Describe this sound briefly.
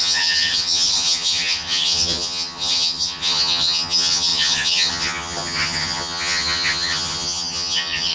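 Pet finches, among them a male Eurasian bullfinch, chirping and singing without a break.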